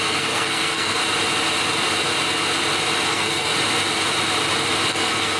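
Tool grinder running steadily while a single-point cutter is ground: an even hum with a hiss, unchanging throughout.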